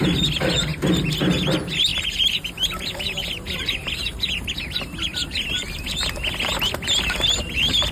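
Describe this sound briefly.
A flock of ducklings peeping continuously while feeding from a shallow metal tray of soaked grain and water.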